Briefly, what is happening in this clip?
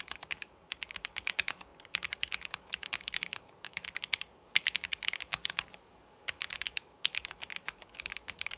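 Typing on a KBDfans Odin mechanical keyboard fitted with a polycarbonate plate.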